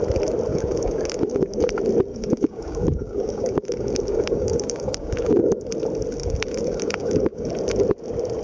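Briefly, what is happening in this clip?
Muffled sound of water heard through a submerged camera: a steady churning rumble with frequent small clicks and crackles.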